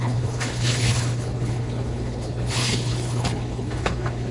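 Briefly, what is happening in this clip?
A steady low hum with a few short bursts of hissing noise over it.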